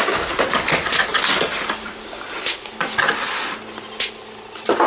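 Cardboard shipping box being torn open by hand: a run of scraping and ripping as the flap is pulled up, quieter for a couple of seconds, then another loud rip near the end.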